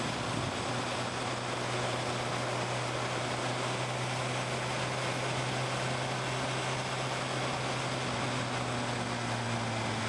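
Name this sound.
vehicle engine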